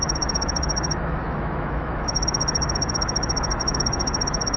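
A rapid, high-pitched pulsing chirp that stops for about a second partway through, then carries on, over a low steady hum.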